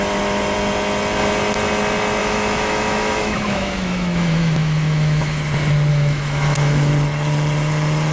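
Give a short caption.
KTM X-Bow race car's turbocharged four-cylinder engine heard from the cockpit at full throttle.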